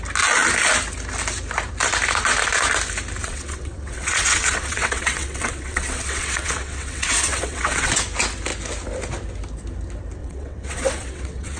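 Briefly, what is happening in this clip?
Parcel packaging being torn open by hand.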